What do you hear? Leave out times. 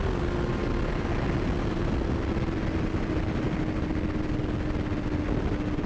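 2019 Kawasaki Ninja ZX-6R's inline-four running through its Akrapovic exhaust, recorded on the moving bike.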